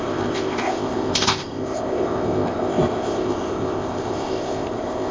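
A few sharp metallic clanks about one and a half seconds in, as hand tools and metal are handled on a steel plate bench. Under them runs a steady mechanical hum.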